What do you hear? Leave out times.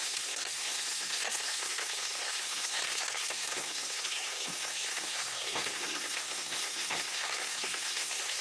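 Scattered metallic clinks and taps as hand tools and scooter frame parts are handled on a metal-topped workbench.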